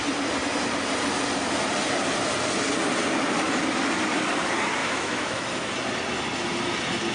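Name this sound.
freight train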